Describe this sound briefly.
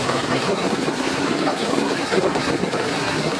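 Miniature railway train running along the track with a steady rumble and clatter of the carriage wheels.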